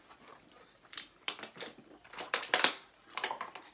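Scattered, irregular crunching and crinkling as fries and chicken nuggets are eaten and the fry carton and packaging are handled, with the sharpest crunches about two and a half seconds in and near the end.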